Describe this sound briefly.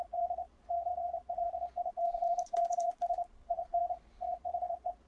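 Machine-sent Morse code from fldigi: a single steady tone of about 700 Hz keyed rapidly into dots and dashes, returning over a Mumble internet voice loopback. A couple of pops come through in the return audio, a sign that the 10 ms audio-per-packet setting is too short for this setup.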